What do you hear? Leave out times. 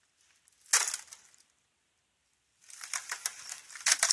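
Thin sheet ice over a shallow puddle cracking and shattering under a rubber boot. There are about a dozen irregular sharp cracks and crunching breaks, with short quiet gaps between them.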